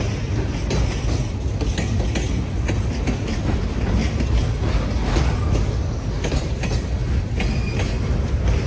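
Freight train of a lumber train rolling past with a steady low rumble and irregular clicking of wheels over the rail joints.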